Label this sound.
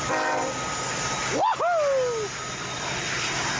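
train horn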